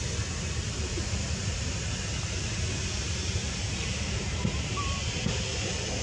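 Steady outdoor background noise: an even high hiss over a low rumble, with two short clicks about four and a half seconds in.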